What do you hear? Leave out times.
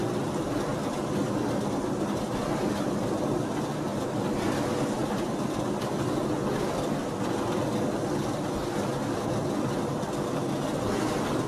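D53K CNC radial-axial ring rolling machine rolling a red-hot steel ring: a loud, steady mechanical rumble and clatter from the rolls and drives.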